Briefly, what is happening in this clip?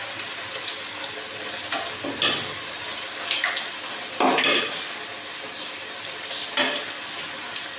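Besan-coated brinjal slices deep-frying in hot oil over medium heat, a steady sizzle, with a metal slotted skimmer scraping and knocking against the pan several times as the slices are turned.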